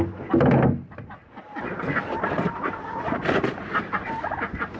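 A loud clatter in the first second as a plastic feed bin is opened, then domestic chickens clucking in a steady run of short calls.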